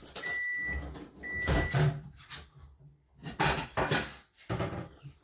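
A kitchen appliance timer beeping, half-second beeps about once a second that stop about one and a half seconds in, followed by several sharp knocks and clatters.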